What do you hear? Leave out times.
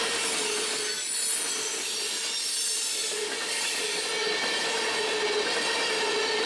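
Norfolk Southern freight train of tank cars and boxcars rolling past, with steady rail noise and a continuous wheel squeal.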